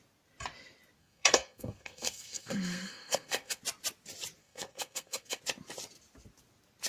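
Quick repeated taps of an ink blending tool dabbed on an ink pad and pounced around the edges of a paper image, about three to four light taps a second, with a soft rubbing scuff a couple of seconds in.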